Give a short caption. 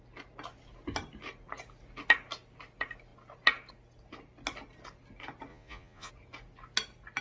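Close-miked chewing of soybean-sprout rice, with scattered sharp clicks and taps of a wooden spoon and chopsticks against ceramic bowls.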